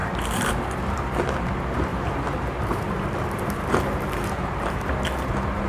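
Crisp fried dal vada (parippu vada) being bitten into and chewed: a sharp crunch under half a second in, then a few scattered small crunches, over a steady low background hum.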